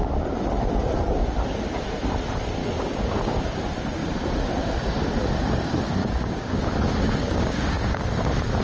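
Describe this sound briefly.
Rough storm surf breaking on the shore and crashing over rock ledges, a continuous rushing with a deep rumble, with wind buffeting the microphone.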